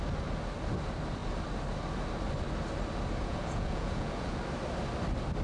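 Steady, loud rumble of a dredge's engines and machinery under way at sea, mixed with wind on the microphone.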